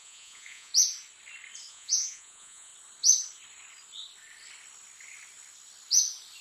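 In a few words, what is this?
bird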